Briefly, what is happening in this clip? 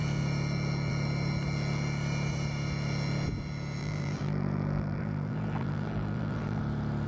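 Corded electric drill head spinning a hand-held ice core auger.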